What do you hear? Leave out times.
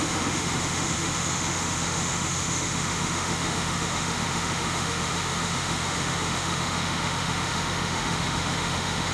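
John Deere tracked tractor's diesel engine running steadily at close range.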